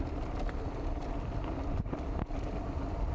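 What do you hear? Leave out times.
Wind buffeting the microphone and knobby tyres rumbling over a dirt road as a mountain bike rolls downhill at speed, with a steady buzz.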